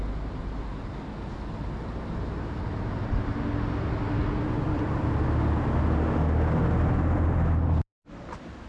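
A road vehicle going by close, its engine and tyre rumble growing steadily louder, then cut off abruptly about seven and a half seconds in, leaving fainter outdoor background noise.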